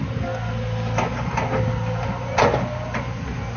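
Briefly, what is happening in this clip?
Mini excavator's diesel engine running steadily, with several sharp clanks of its bucket against rock and earth.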